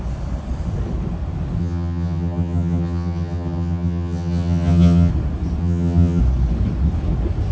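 Metro-North commuter train rolling along the track, heard from on board: a steady low rumble of wheels on rails, swelling briefly about four and a half seconds in.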